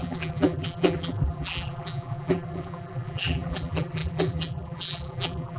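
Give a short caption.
Handling noise of a tablet being carried and moved about: irregular sharp clicks and knocks.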